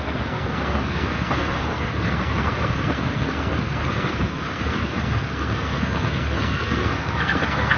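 Steady rush of wind and water aboard a moving ferry. Near the end, gulls call several times over it.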